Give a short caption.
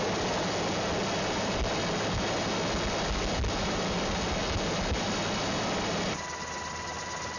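Steady rushing engine and airflow noise of an aircraft in flight, heard from on board.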